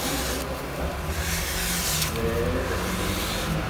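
Soft, faint wiping strokes of a cloth or applicator rubbing restorer into interior plastic, each a short hiss lasting under a second, over a low steady hum.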